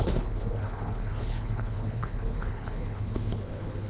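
Steady high-pitched chirring of crickets in the background, with a faint low hum underneath.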